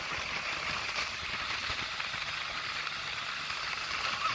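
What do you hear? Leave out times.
Motorboat running at speed: a steady engine drone beneath the continuous rush of water off the hull and wake.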